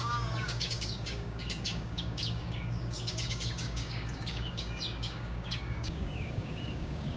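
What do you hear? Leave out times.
A crow cawing.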